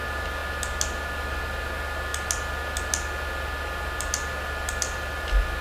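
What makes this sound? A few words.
computer mouse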